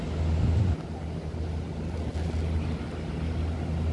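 A low, steady rumble with an even hum underneath, swelling and easing slightly every second or so.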